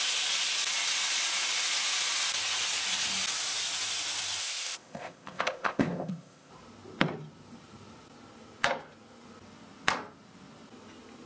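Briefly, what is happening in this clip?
A metal spoon scrapes and clinks in a ceramic bowl as a sauce is mixed.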